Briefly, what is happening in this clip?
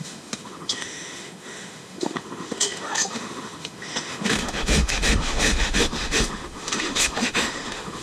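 Farrier's rasp scraping across a mule's front hoof in several runs of quick strokes with pauses between: the hoof being trimmed and levelled for shoeing.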